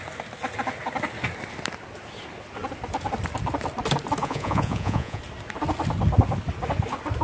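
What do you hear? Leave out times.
A ferret dooking.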